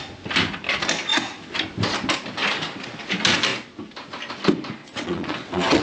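Rubber boots clumping up the ridged aluminium floor and ramp of a livestock trailer, with irregular metallic knocks and rattles.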